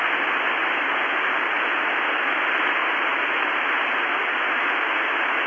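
Steady, even hiss of an open radio voice channel between transmissions, thin like a telephone line.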